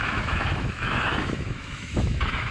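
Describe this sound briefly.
Wind buffeting the microphone over the rumble and rattle of a mountain bike rolling down a rough dirt trail, with frequent short knocks as the tyres hit bumps.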